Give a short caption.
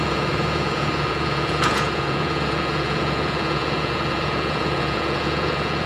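Heavy diesel engine idling steadily.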